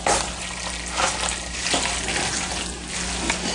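A spoon stirring a thick, creamy macaroni, ground bison and cheddar mixture in a large bowl: a steady wet stirring noise with about five sharper knocks or scrapes of the spoon against the bowl.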